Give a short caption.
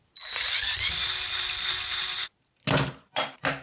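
Plastic Lego Technic parts clicking and snapping together by hand.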